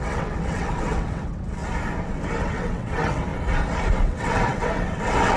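Chain of matchsticks burning, the match heads flaring one after another in a steady rasping, crackling hiss that swells near the end.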